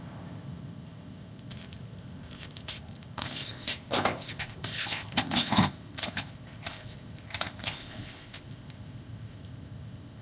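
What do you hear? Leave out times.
Sliding paper trimmer cutting patterned paper, several short hissing strokes of the blade carriage along its track, mixed with clicks and rustles of card being handled and positioned on the trimmer.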